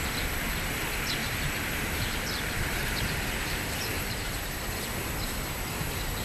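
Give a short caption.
Steady outdoor city background noise with the light footsteps of someone walking, and a few faint short ticks.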